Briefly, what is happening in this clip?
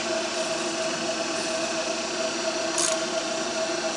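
Clausing drill press running with a steady hum while a 15/64-inch twist bit bores deep into a wooden block.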